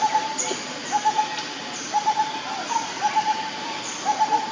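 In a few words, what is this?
bird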